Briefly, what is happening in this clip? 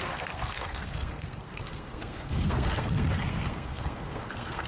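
River water lapping at the foreshore edge, with gusts of wind buffeting the microphone.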